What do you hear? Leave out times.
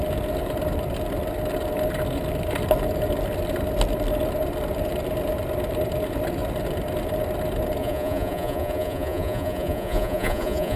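Bicycle ride picked up by a camera mounted on the bike.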